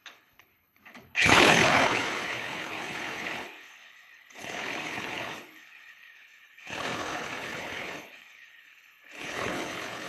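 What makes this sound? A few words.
demolition hammer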